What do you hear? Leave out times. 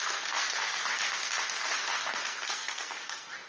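Crowd applauding after a speech.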